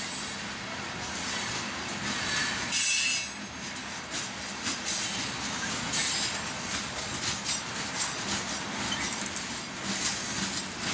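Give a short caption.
Loaded coal cars of a freight train rolling past, their steel wheels clacking steadily on the rails.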